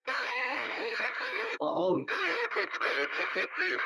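A caller's voice on the other end of a phone call, thin and band-limited like a voice heard through a phone or radio, talking in two stretches with no words the recogniser could make out. Between them a boy says "oh, oh" once.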